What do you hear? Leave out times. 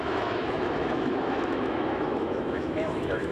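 F-16 fighter jet's engine noise as the jet flies banked, hard-turning manoeuvres overhead.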